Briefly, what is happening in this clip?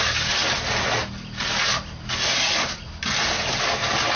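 Steel trowel scraping and smoothing a wet cement floor screed in repeated strokes.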